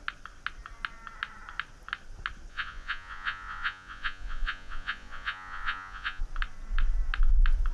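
Steady, evenly spaced sharp clicks, about three or four a second, with faint short higher tones in between. A low rumble swells near the end.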